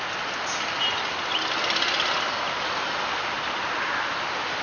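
Steady outdoor background noise of a harbour shore that swells a little in the middle. A few faint high chirps come about a second in, and a single sharp click near the end.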